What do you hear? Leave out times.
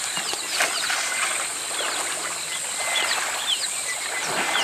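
Water splashing and sloshing as two African elephant bulls wallow and play in a waterhole.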